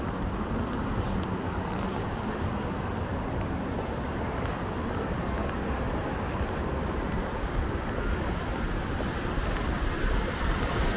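Steady low rumble of city road traffic, with one vehicle's engine hum standing out for a couple of seconds about half a second in.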